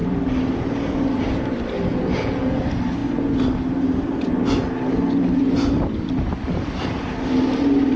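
Charter boat's engine running steadily with a low, slightly wavering hum, with wind buffeting the microphone and a few brief knocks.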